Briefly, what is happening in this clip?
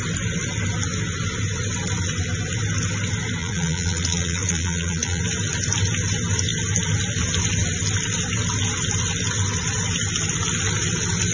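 Oil sizzling steadily as breaded pork cutlets (tonkatsu) deep-fry in a wok, with a steady low hum underneath.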